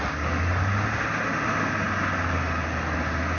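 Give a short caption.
Land Rover Discovery 4x4 crawling up a rough gravel track and coming close, its engine note rising and falling with the throttle.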